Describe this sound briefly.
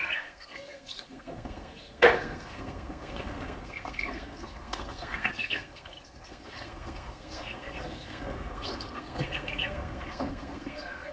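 Pigeons flapping their wings as they fly in among the feeding birds, with pigeons cooing and small birds chirping now and then. There are a few short sharp sounds.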